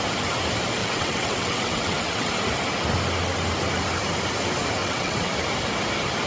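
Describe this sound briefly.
Steady rushing of a broad waterfall, many cascades about 29 metres high falling into a pool, with a low rumble that comes and goes.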